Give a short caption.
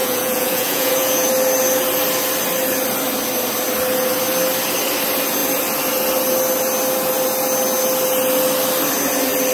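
Hoover Power Scrub Elite carpet washer running while it is pushed over carpet: a steady drone from its suction motor, with one clear, even tone through it.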